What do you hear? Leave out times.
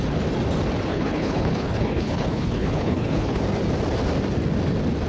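Freight train of railroad tank cars rolling past, their steel wheels running on the rails with a steady, unbroken noise.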